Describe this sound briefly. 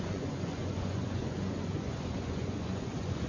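Arvor motor boat's Mercruiser diesel engine running under way with a steady low drone.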